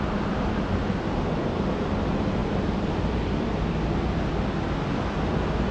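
Steady low rushing noise, even throughout, with no distinct knocks or tones.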